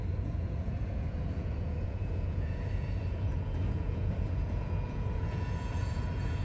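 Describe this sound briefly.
Norfolk Southern freight train moving past.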